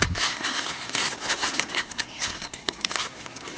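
Folded origami paper rustling and crinkling in the hands as the flaps of the paper units are tucked into one another, in many small irregular crackles. A brief dull low thud right at the start.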